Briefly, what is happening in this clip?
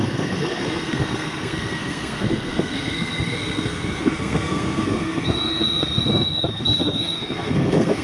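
Motor scooter running on a road with a continuous engine and wind rumble, while vehicle horns toot many times, in short and longer blasts.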